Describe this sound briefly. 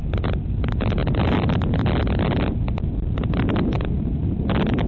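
Wind buffeting the small microphone of a helmet-mounted action camera while cycling: a loud, harsh rumble like static, broken by frequent crackles.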